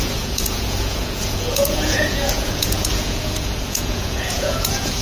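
Metal knitting needles clicking faintly and irregularly, about six clicks over five seconds, as stitches are knitted by hand.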